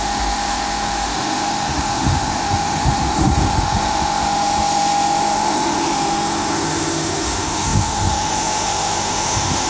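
Compressed-air blow gun hissing steadily with a constant whistling tone as it blows water off a freshly washed engine bay.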